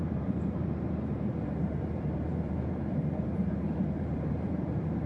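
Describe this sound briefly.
Steady cabin noise inside a Boeing 737-800 airliner in flight: the constant rush of the CFM56 jet engines and airflow past the fuselage.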